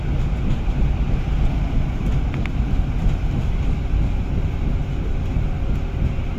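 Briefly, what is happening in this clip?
Bus driving along a guided busway: a steady low rumble of engine and tyres, with a few faint clicks.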